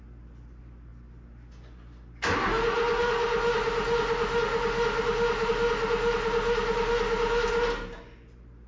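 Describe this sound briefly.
Starter cranking a Satoh S-550G tractor's four-cylinder gas engine in three attempts.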